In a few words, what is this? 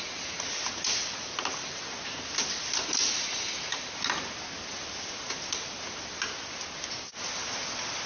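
wrench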